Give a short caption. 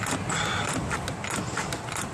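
Hand socket ratchet clicking in runs of quick strokes, working a bolt loose near the thermostat housing of a 3.8 V6 engine.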